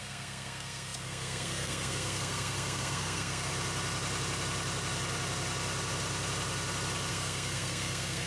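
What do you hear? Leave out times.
Pontiac Aztek GT's 3.4-litre V6 idling with a steady low hum.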